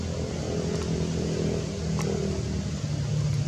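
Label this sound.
vehicle engine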